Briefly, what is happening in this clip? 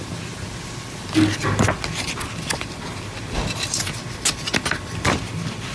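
Handling of a clear plastic CD jewel case and its paper booklet.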